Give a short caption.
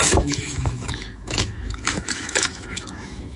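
Hot Wheels blister card being torn open by hand.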